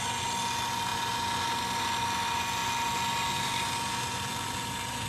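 IC school bus stop-arm motor running with a steady high whine inside its gearbox while the arm doesn't move. The motor turns, and the mechanic believes the little bevel gears in the gearbox are shattered or their teeth broken.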